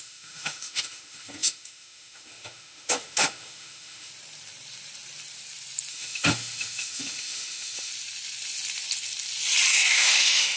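A metal spatula clicks and knocks against a metal kadai over broccoli and potatoes sizzling faintly in spiced oil. Near the end, hot water is poured into the hot pan with a loud burst of sizzling and splashing.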